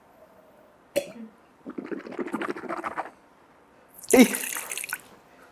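A drink being sipped through a straw from a glass: a light click, then a second-long run of gurgling sips. Near the end comes a loud breathy exclamation, "Ay!"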